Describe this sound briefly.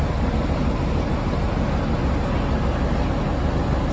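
Container freight train passing close by on the adjacent track, a steady rumble of wagon wheels on the rails heard from inside a passenger coach.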